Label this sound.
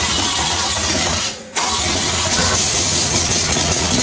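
car engine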